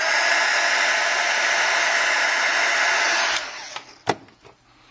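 Heat gun blowing hot air steadily for about three and a half seconds, then switched off, softening the adhesive under an iPhone 5's home-button bracket. A single sharp click follows about a second later.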